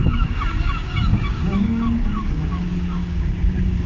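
Busy street traffic with a rapid, evenly spaced high chirping, about five chirps a second, that fades out past the middle. An engine hum comes in about halfway through.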